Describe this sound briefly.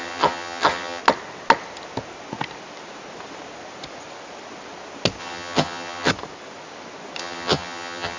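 Axe chopping firewood into kindling on a log.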